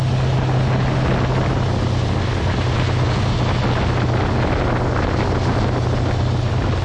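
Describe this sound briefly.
Towboat's engine running steadily under way while towing another boat on a line astern, a constant low drone. Wind buffets the microphone and the wake rushes along the hull.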